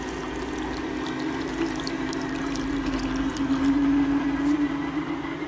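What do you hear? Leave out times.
Radio-controlled model submarine running on the surface: its propeller churns and splashes the water over a low steady motor hum.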